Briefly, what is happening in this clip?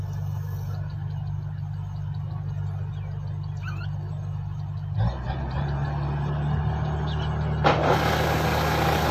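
Combine harvester running steadily while it unloads rice grain through its spout into a tractor trolley, a low engine hum that grows louder.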